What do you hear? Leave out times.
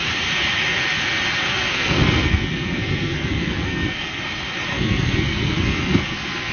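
Jet car's turbine engine running at high power.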